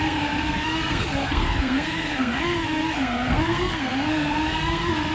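Tiny whoop FPV drone's motors and propellers whining, the pitch rising and falling constantly as the throttle changes.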